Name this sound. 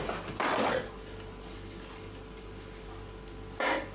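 cardboard box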